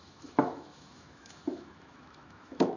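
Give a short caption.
Metal garlic press crushing garlic cloves over a clay bowl: a series of short clicks and a handful of sharper knocks that ring briefly, each time the press closes or strikes the bowl.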